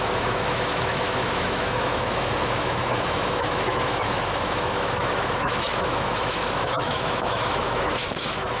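Steady background hiss, with a few short clicks and smacks in the last few seconds as a Shiba Inu chews and licks watermelon taken from fingers.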